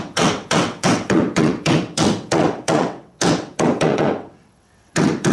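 Ball-peen hammer tapping a glued wooden blocking piece down into the gap at a boat's inwale, with a sharp knock of hammer on wood about three times a second. A short pause comes near the end, then three quicker taps.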